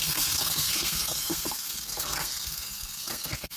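Potato chunks frying in oil in a pan: a steady sizzle with faint small crackles, growing fainter toward the end.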